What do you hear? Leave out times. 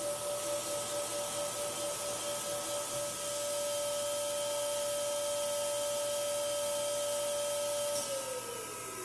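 Hauser S 35-400 CNC jig grinder's grinding spindle running with a steady high whine and hiss.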